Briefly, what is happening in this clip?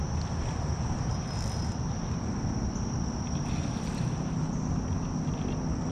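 Insects trilling in a steady, high-pitched drone, with short, higher buzzing flurries coming and going on top.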